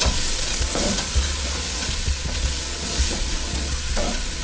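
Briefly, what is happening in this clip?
Chicken and shredded broccoli, carrot and cabbage sizzling in oil in a hot pan.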